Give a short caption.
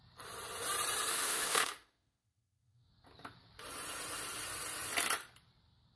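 Cordless power driver with a socket spinning the new oiled cylinder-head bolts down into a Toyota 1ZZ-FE engine, run up before they are torqued to spec.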